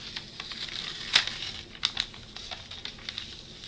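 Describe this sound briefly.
Plastic cover film of a diamond-painting canvas crinkling as the canvas is unrolled and turned over by hand.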